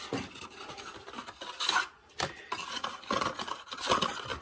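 Rustling and scraping of hands in plastic gloves handling a small cardboard box and packaging as a new oil-pump strainer is unpacked, with several light clicks and knocks.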